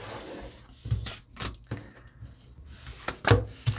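Tarot cards being handled: a card drawn off the deck and laid on the countertop, with rustling and a few light taps, the loudest near the end.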